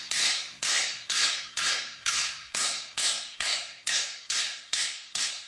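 Hammer blows on the end of a cam bearing tool's driver bar, a bit over two a second with a metallic ring after each, driving an old camshaft bearing out of an engine block.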